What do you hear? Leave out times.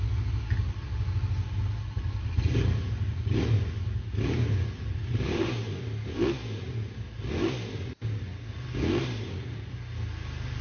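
Honda Tiger single-cylinder engine, bored up to about 250 cc and fed by a PWK 33 carburettor, idling steadily.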